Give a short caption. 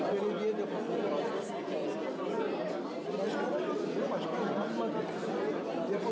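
Many people talking at once around tables: a steady hubbub of overlapping group conversations in which no single voice stands out.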